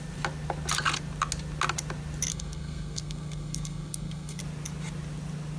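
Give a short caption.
Hand screwdriver work on an opened hoverboard: scattered light clicks, taps and brief scrapes of metal and plastic as small screws are turned and parts handled, over a steady low hum.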